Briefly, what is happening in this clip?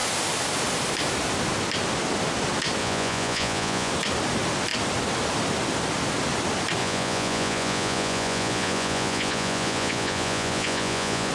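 A kitchen knife slicing vegetables on a wooden cutting board.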